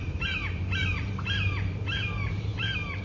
Soundscapes > Nature
Red shoulder hawks, turkeys, breezes 08/13/2022
Red shoulder hawks, turkeys, breezes
farmland, breeze, turkey, field-recording